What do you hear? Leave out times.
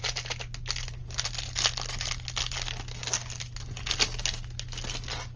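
Foil trading-card pack being torn open and crinkled in the hands.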